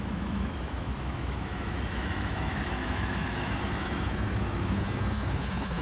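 Street traffic: a heavy road vehicle draws closer, its engine rumble growing louder, with a high steady whine building over it toward the end.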